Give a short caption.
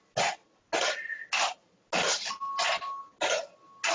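Roller skate toe stops tapping and clattering on a concrete floor as a skater steps from one toe stop to the other.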